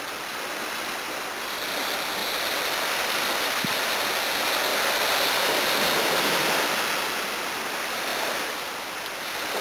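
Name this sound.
sea waves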